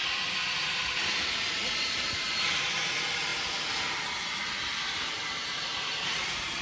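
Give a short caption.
BR Standard Class 5 steam locomotive 73156 hissing steam steadily.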